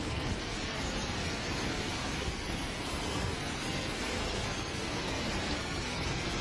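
Large waterfall and river rapids: the loud, steady rush of falling water.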